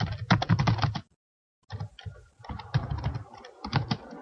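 Typing on a computer keyboard: a run of quick key clicks, broken by a moment of dead silence about a second in, then more keystrokes.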